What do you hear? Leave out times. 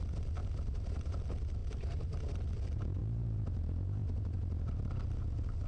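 Birkin Seven's engine idling, loud and steady close to the in-car camera.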